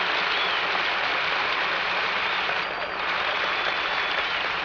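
A large stadium crowd applauding steadily, with a brief dip about three seconds in.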